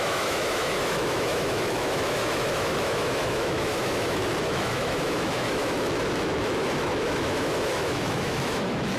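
Loud jet noise from F/A-18 Super Hornet fighters' twin General Electric F414 turbofan engines at high power. The pitch drops just after the start as a jet flies past, then the noise carries on as a loud, steady rush.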